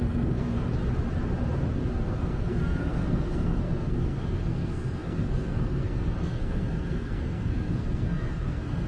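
Hong Kong Peak Tram, a cable-hauled funicular car, running along its track: a steady low rumble heard from inside the car.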